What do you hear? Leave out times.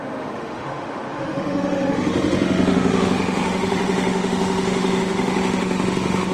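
Scania V8 truck engine running at steady revs, heard from a car travelling alongside.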